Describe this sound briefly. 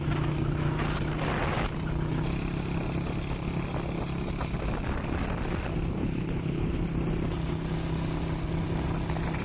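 A vehicle's engine running steadily, heard from on board while driving, with a hum that wavers in pitch.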